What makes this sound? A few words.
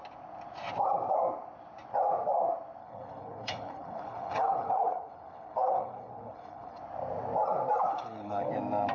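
dog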